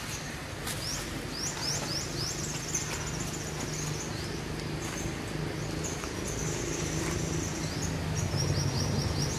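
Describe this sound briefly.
Outdoor birds chirping.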